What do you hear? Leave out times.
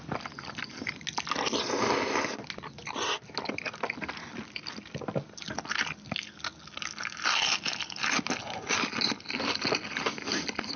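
A person eating kongguksu close to the microphone: noodles slurped out of cold soy-milk broth and chewed, with the wet sounds of broth dripping off the noodles. Several long slurps stand out among the smaller chewing and mouth sounds.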